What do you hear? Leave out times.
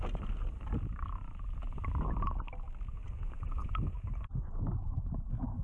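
Muffled underwater rumble of water moving against a submerged camera housing, with louder gurgling, sloshing swells several times.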